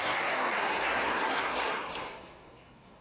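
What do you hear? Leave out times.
Small audience applauding.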